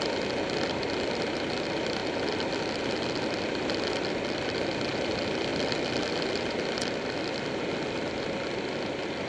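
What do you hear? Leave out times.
Buell 1125R's V-twin engine running steadily under way, mixed with rushing wind.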